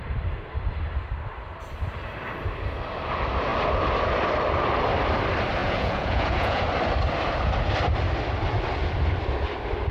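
Boeing 747-8 freighter on final approach, its four GEnx-2B turbofans running at approach power. The jet noise swells to a peak about three and a half to five and a half seconds in as the plane comes past, then eases a little.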